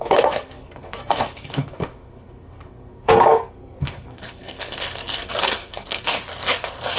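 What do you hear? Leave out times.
Trading-card box and foil packs being handled.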